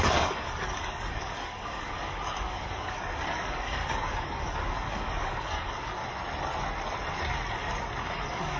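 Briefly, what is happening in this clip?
Battery-powered Thomas & Friends TrackMaster toy trains whirring steadily along plastic track.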